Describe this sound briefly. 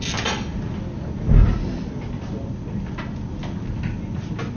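Small handling sounds at a whiteboard.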